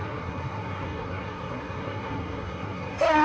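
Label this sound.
train horn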